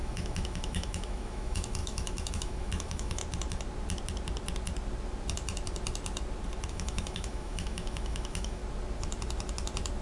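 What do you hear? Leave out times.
Gateron-made Revo White mechanical keyboard switches, each lubed with a different grease, pressed rapidly over and over in short runs of clacking with brief pauses between them, as each switch is tried in turn to compare how the lube changes its sound.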